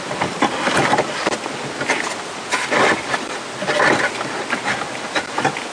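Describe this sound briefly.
A car stereo in its Metra plastic dash-kit bracket being worked into a Toyota Tacoma dash opening by hand: irregular scraping, rubbing and small clicks of plastic against plastic.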